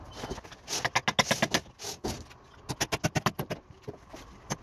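Claw hammer tapping rapidly on a nail, fixing a wooden batten to a concrete block wall. There are three quick runs of sharp blows, about eight to ten a second.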